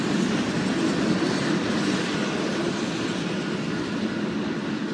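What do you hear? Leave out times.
Freight train of covered hopper cars and tank cars rolling past: a steady rumble and clatter of steel wheels over the rails, swelling and easing slightly as the cars go by.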